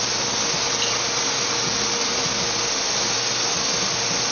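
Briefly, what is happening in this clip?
Small benchtop belt grinder with a narrow sanding belt running steadily: a constant hum under the hiss of the belt.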